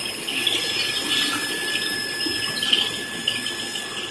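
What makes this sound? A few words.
water flow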